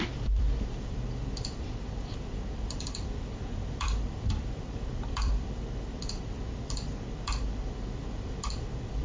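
Irregular light clicks, about a dozen spread unevenly, several with a soft low knock under them, at a quiet level.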